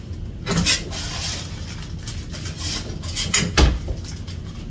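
Kitchen handling noises: a plastic bag rustling as celery stalks are bagged, with a few sharp knocks against the counter. The loudest is a heavy thud about four seconds in.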